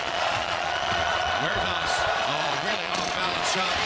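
A basketball being dribbled on a hardwood court over the steady din of an arena crowd, heard through a TV broadcast; a voice comes in about one and a half seconds in.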